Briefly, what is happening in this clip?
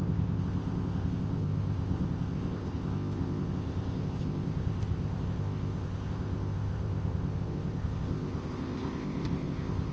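Lawn mower engine running steadily under way across a lawn.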